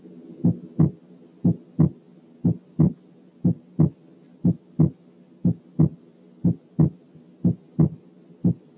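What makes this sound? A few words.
heartbeat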